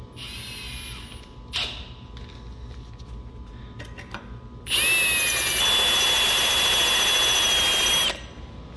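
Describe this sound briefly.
Power drill spinning a bit against the hardened-steel retaining pin of a BMW N54 turbo's wastegate, with the bit failing to cut.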